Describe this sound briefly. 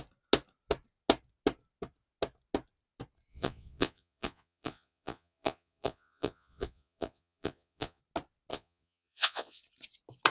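Ink pad tapped over and over onto a stamp in a stamping platform.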